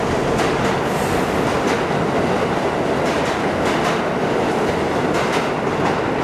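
R32 subway cars rolling away through the station, a steady rumble with wheels clacking irregularly over rail joints.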